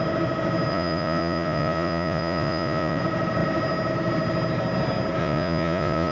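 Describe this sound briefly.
Helicopter in flight heard from inside the cabin: a steady, loud drone with a constant high whine over it.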